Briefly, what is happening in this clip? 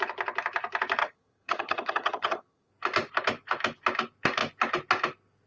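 Typing on a Honeywell Micro Switch 86SD23 keyboard with Hall effect key switches.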